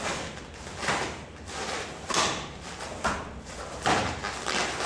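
Sharp snaps and thuds of a karate kata being performed: a cotton gi snapping with each strike and bare feet landing on a foam mat, several in all, about a second apart.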